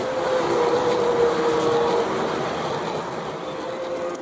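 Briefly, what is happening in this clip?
G-scale model train cars rolling past on outdoor track: a steady rolling clatter with fine clicks from the wheels over the rail, and a steady hum that shifts in pitch a couple of times.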